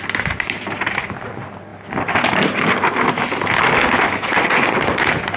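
Large sheets of paper being lifted and turned over: a few light clicks and crinkles at first, then a longer stretch of crackly rustling from about two seconds in.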